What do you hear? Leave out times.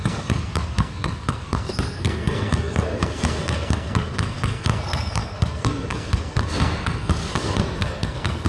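Basketballs dribbled fast on a hardwood gym floor.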